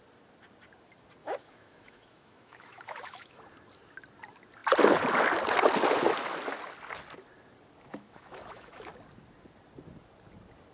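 Water splashing for about two seconds, starting suddenly about four and a half seconds in, as a bowfishing arrow on its line is pulled up out of shallow water. Faint small splashes and knocks of water come before and after.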